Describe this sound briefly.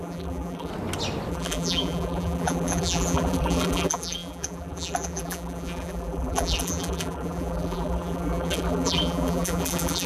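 Ratchet wrench with a spark-plug socket clicking in bursts as it turns the spark plugs, with the knocks of tools and plug caps being handled.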